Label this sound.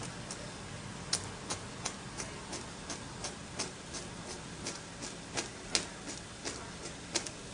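toothpick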